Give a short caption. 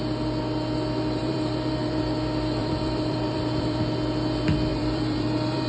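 Fadal CNC vertical machining center powered up, humming steadily with several constant tones.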